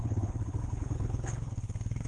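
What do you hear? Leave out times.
Motorcycle engine running while riding a rough snowy dirt track, heard through a helmet camera.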